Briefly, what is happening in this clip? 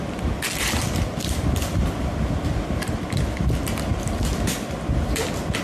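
Wrapped chocolates being handled: irregular crackling and crinkling of the wrappers, with sharp clicks as pieces knock against a clear plastic tub.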